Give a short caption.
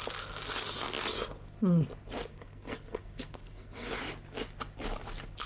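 Close-miked eating.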